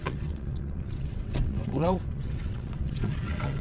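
A gill net being hauled by hand into a small outrigger fishing boat over a steady low rumble, with a couple of sharp knocks and a brief rising-and-falling voice sound about two seconds in.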